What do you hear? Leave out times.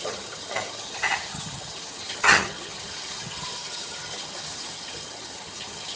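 Kitchen clatter at a sink: dishes and utensils clinking and knocking.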